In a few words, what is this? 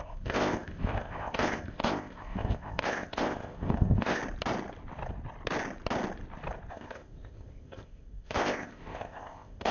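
pistol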